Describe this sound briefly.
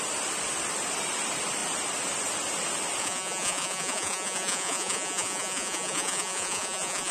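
Steady, even rushing noise of a large sports hall's background, with no distinct sounds standing out.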